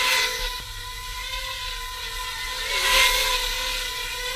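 Eachine FB90 FatBee micro quadcopter's brushed motors and ducted four-blade props whining in flight. The pitch wavers with throttle, swelling louder about a third of a second in and again around three seconds in.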